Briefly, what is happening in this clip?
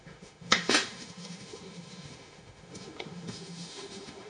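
Kitchen knife tapping and clicking on a glass tabletop as it cuts through flattened dough.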